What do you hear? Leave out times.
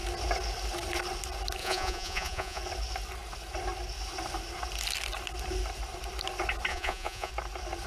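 Wind buffeting the microphone and water rushing along the hulls of a Hurricane 5.9 Sport catamaran under sail.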